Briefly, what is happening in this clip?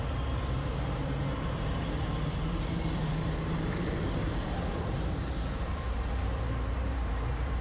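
Amphibious vehicle under way at sea: its engine drones deep and steady under the rush of churning water from its wake.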